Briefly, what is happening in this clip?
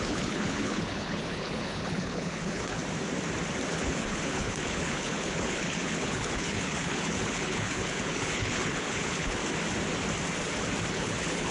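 Small mountain stream rushing steadily over rocks, with a few faint crackles from the wood campfire; the rush shifts in tone a few times.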